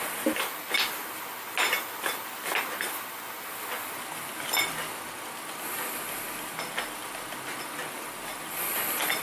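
About ten light, sharp clicks and taps of hard objects being handled, spaced irregularly, the loudest about one and a half seconds in and a quick pair near the end.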